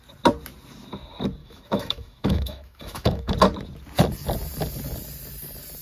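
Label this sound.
spray can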